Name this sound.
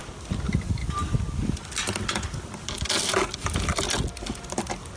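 chain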